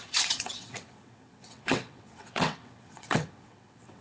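Foil card-pack wrapper crinkling briefly, then three sharp taps about two-thirds of a second apart from a stack of trading cards being handled.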